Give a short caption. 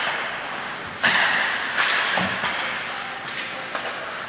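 Ice hockey play in an indoor rink: the clatter of sticks, skates and puck.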